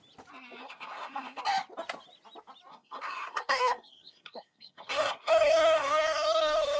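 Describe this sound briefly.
Chickens calling.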